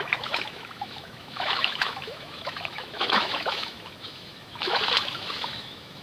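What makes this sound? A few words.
water splashing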